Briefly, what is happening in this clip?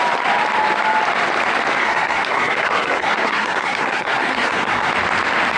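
Audience applauding, a dense patter of many hands clapping.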